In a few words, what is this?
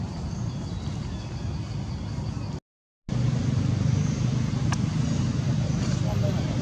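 background noise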